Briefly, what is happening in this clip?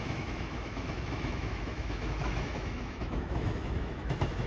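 Seoul Line 1 electric commuter train pulling out and accelerating away.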